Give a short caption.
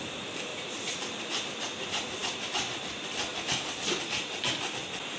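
Large pot of rice kheer simmering on a chulha: a steady hiss with scattered small irregular pops and clicks.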